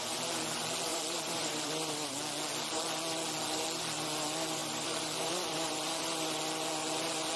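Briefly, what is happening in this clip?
DJI Inspire 2 quadcopter in flight, its propellers and motors making a loud, steady whine of several pitches that waver slightly, over a hiss.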